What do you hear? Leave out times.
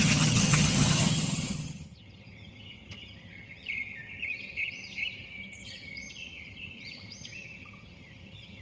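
A rapid scratchy rasping.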